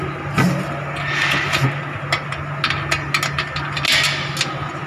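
Clicks, knocks and scraping of steel parts as a pin is slotted into the adjustment holes of a bench's steel frame. The handling comes in irregular bursts, with the loudest knock about four seconds in. A steady low hum runs underneath.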